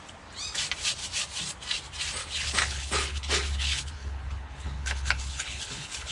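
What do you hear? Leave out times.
Hand scrubbing of a differential housing during cleaning.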